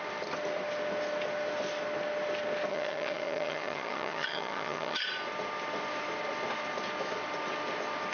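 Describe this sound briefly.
Motorised soil brick press running: a steady mechanical noise with humming tones that shift now and then, and a few sharp knocks.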